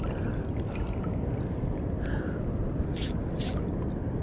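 Strong sea wind buffeting the microphone over the wash of seawater around a chest-deep wader, with a few short hisses in the second half.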